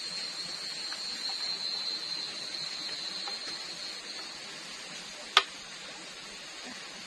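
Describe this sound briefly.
Steady high-pitched chorus of night insects.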